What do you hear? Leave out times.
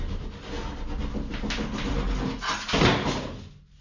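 Plasterboard ceiling sheets being taken down and handled.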